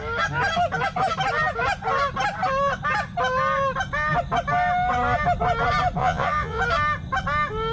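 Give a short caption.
A flock of Canada geese honking continuously, many calls overlapping into a dense chorus.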